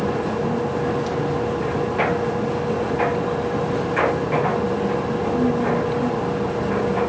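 Steady background hum and hiss, with a constant mid-pitched tone. A few faint short sounds come between about one and a half and four and a half seconds in.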